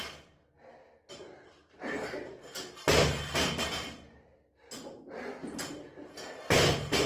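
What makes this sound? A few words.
barbell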